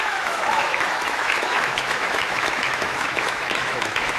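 Audience applause, many hands clapping in a hall. It starts suddenly and keeps up a steady, dense level.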